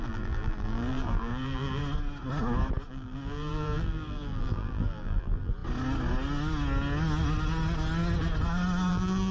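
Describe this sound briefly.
Dirt bike engine ridden hard in a motocross race. Its pitch climbs and drops again and again as the throttle is opened and shut through the gears, with a few brief dips where the rider rolls off.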